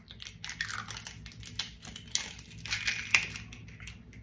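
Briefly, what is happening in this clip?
An eggshell being cracked and pulled apart by hand.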